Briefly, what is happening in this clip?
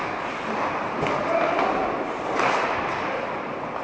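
Ice hockey pucks and sticks knocking in an echoing rink.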